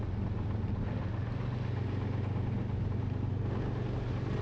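Snowmobile engine running steadily at low trail speed, heard from the rider's seat over the hiss of the track on snow. A higher engine note comes in near the end.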